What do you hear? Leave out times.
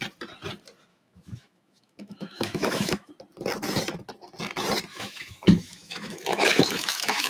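Plastic shrink-wrap being slit and torn off a cardboard box of trading card packs, and the box flaps pulled open.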